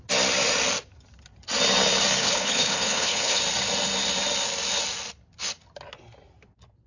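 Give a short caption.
Cordless electric ratchet spinning out a 10 mm bolt on the low-pressure fuel line.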